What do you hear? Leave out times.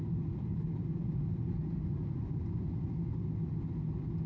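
Cabin noise inside a Boeing 777-300ER on final approach: the steady low rumble of its GE90 engines and the airflow over the airframe, even in level throughout.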